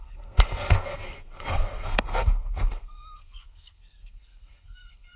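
Plastic bum sled scraping and rattling over packed, bumpy snow for about two and a half seconds, with a few sharp knocks as it hits bumps, over a steady wind rumble on the microphone. Then come high-pitched, wavering squeals or cries.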